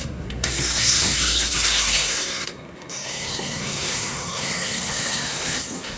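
Rubbing and scraping handling noise on the phone's microphone while the phone is moved, in two long rough stretches: the first lasts about two seconds, the second about three.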